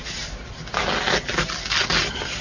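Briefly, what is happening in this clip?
Self-adhesive medical wrap being pulled off the roll and stretched around a rifle stock.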